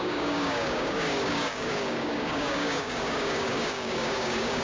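A pack of NASCAR Truck Series V8 race trucks accelerating past on a restart. Their engine notes drop in pitch one after another as each truck goes by.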